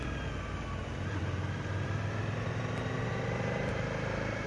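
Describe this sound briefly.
Motorcycle engine running under way, its pitch rising and falling as the rider throttles and shifts, over steady wind and road noise.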